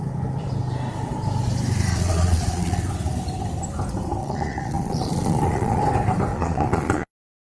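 A motor scooter's engine running as it rides along a lane, over a steady background of street noise. All sound cuts off suddenly near the end.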